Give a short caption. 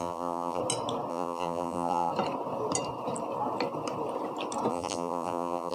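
Metal spoons and forks clinking lightly against ceramic plates as people eat. The scattered, irregular clinks sit over a steady low background noise.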